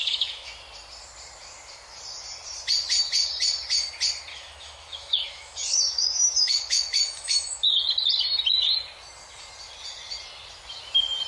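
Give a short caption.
Small birds chirping and singing.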